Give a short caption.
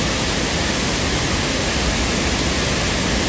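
Steady rushing of a waterfall: water pouring over a dam wall and crashing onto the rocks and pool below.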